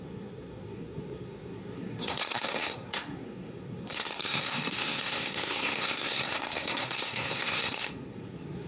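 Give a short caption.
Flux-core wire-feed welder arc crackling as a mild steel bung is welded onto a steel oil pan.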